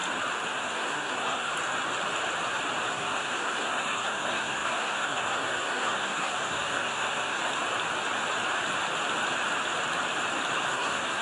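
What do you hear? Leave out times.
Steady rain falling on banana leaves and on a shed roofed with shade netting and plastic sheeting.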